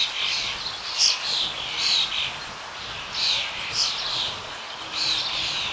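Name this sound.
bird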